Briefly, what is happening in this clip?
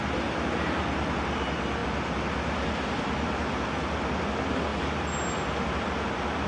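Steady engine rumble and rushing noise of high-speed catamaran ferries in the harbour, with a low hum and no breaks.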